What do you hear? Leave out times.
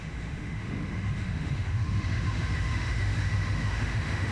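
KTM passenger train rolling past a station platform.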